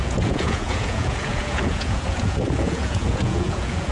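Wind rumbling on the microphone, with a few scattered clops of horses' hooves walking on pavement.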